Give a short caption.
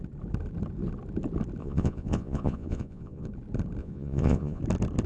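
Bicycle rolling fast over a rough dirt rail bed: a steady rumble of tyres and wind on the microphone, with frequent rattles and knocks as it jolts over bumps, several of them sharper.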